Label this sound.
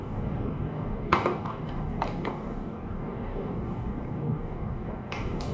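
kitchenware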